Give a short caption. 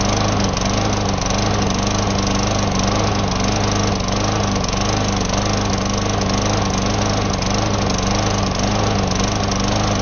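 Tecumseh lawn mower engine running steadily at speed with a miss, which the owner takes for the engine starving for fuel from running lean, a blockage in the carburetor.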